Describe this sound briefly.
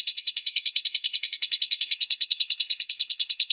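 A lovebird giving its long 'ngekek' chatter: a very fast, unbroken, high-pitched trill.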